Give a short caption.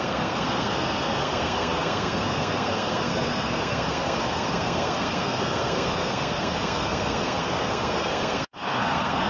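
Steady rushing of a waterfall and flowing river water.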